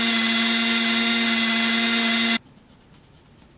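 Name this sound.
rotary tool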